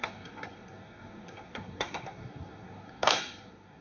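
Diagonal side cutters clicking as they are worked around a power supply wire bundle, then one sharp snap about three seconds in as they cut through the green wire of the power supply harness.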